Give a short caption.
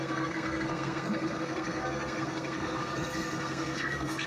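A machine running steadily with a constant, even hum.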